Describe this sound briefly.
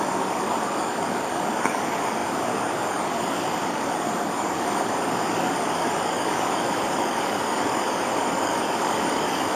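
Steady rushing noise, even and unbroken.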